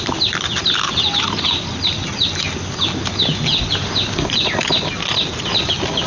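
Birds chirping: a quick run of short, high notes that each slide downward, about three or four a second, with a few faint clicks among them.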